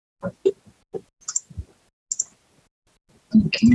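Scattered computer mouse clicks, some in quick pairs, as windows are switched on a desktop. Two louder short knocks come a little over three and a half seconds in.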